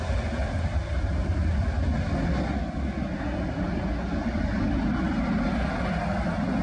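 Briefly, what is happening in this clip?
Boeing 737 twin CFM56 jet engines at takeoff power during the takeoff roll and lift-off: a loud, steady jet noise with a deep rumble underneath.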